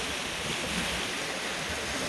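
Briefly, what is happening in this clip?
Sea swell washing and breaking against shoreline boulders, with wind buffeting the microphone.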